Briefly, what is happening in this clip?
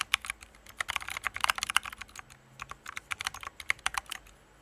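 Typing on a Plaid 40% ortholinear mechanical keyboard with clicky Everglide Jade switches and MT3 PBT keycaps: a fast, dense stream of key clicks in runs.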